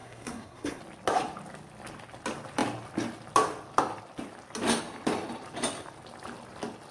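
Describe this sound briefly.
Metal spoon clinking irregularly against a stainless steel cooking pot as salt is stirred into the soup, over the faint bubbling of the soup at the boil.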